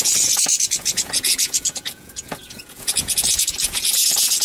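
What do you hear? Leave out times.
Goldfinches singing.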